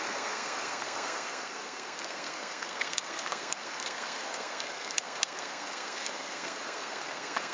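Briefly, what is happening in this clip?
Steady rushing of flowing stream water, with scattered sharp clicks and crackles throughout.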